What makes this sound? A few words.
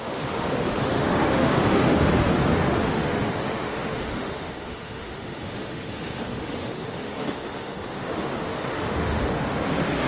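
ocean waves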